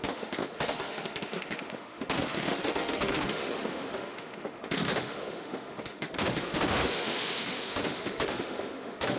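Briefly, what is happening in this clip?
Fireworks going off.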